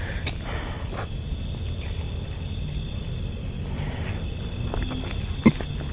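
A steady chorus of night insects chirring in several thin, high, unbroken tones, over a low rumble. Two short thumps come near the end.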